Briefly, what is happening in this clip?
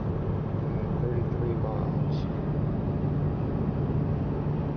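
Steady engine and road noise heard inside a vehicle cabin at highway speed, with a wavering, voice-like higher sound coming and going over it.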